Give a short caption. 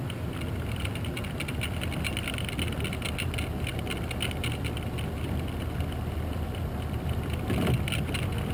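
Small outboard motor running steadily at low speed with a low hum as the boat idles along.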